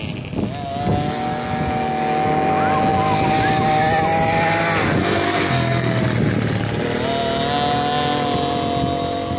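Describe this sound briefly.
Motocross dirt bikes, among them a KTM 50 SX two-stroke, revving hard as they ride, the engine note rising, holding high and dropping several times as the riders accelerate and back off.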